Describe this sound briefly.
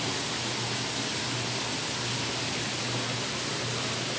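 Indoor waterfall splashing steadily over rock into a pool: an even, unbroken rush of falling water, with a steady low hum underneath.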